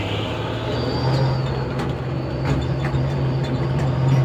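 Dump truck's diesel engine working hard as it pulls up a steep, rutted dirt road, with a steady low engine note that rises a little about a second in. The truck's body clanks and rattles as it bounces over the ruts. A brief high squeal comes early in.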